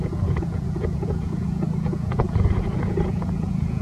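A steady low engine-like hum, with scattered faint clicks and ticks over it.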